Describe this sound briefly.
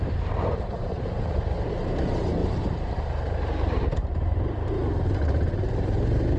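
Honda Bros trail motorcycle riding along a dirt road: its single-cylinder four-stroke engine runs under a heavy, steady low rumble of ride noise and tyre on dirt.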